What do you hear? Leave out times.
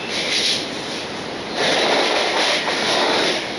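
Model train running on the layout's track.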